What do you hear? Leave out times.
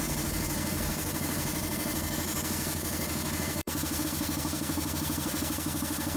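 Air-powered gravity-feed paint spray gun hissing as it sprays, over the steady hum of an air compressor motor.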